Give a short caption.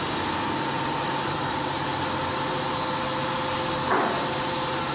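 Wood-Mizer WM3500 band sawmill running steadily: a constant mechanical hum and hiss with faint whining tones.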